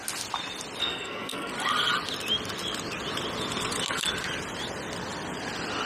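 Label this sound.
birds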